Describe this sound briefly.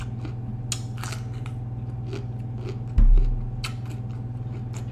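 A person chewing a mouthful of raw green bell pepper, with scattered crisp crunches.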